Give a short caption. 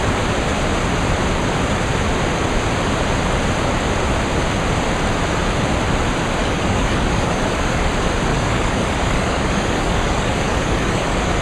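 Steady, even rush of flowing and falling water from Munson Creek and its waterfall.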